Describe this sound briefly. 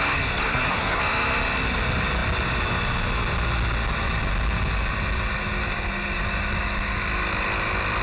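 Mondial SMX Enduro motorcycle engine heard from the handlebars while riding at speed, with wind rush on the microphone.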